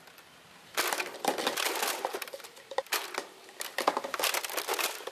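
Nerf Longshot dart blaster shooting at a stacked pyramid of small cans, with clattering knocks as cans are hit and tumble off the table. The clatter comes in three bunches: about a second in, around three seconds in, and from about four seconds to near the end.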